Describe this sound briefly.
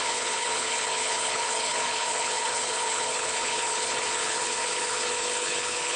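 Cordless jigsaw running steadily as it cuts along a PVC pipe, with a steady whine.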